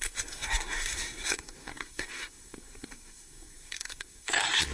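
Handling noise on a small camera's body: rubbing and scraping with scattered clicks. Near the end come a few loud knocks, then a low rumble.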